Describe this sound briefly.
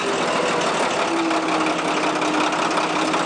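Lxd2 narrow-gauge diesel locomotive idling close by: a steady engine drone with a held hum.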